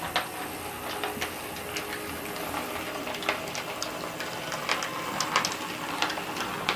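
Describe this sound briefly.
Sn2½ model steam locomotive running on the layout's track: a steady mechanical whir with many irregular small clicks as its wheels pass over the rail joints and points.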